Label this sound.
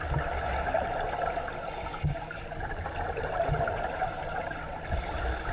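scuba bubbles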